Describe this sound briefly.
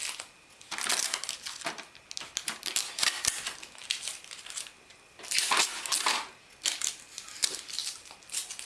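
Blue packing tape being peeled off the plastic casing of an HP Deskjet 3510 printer.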